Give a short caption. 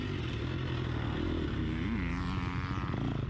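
Husqvarna dirt bike engine heard close up from the bike, revving up and falling back again and again as the rider goes through corners and gets back on the throttle.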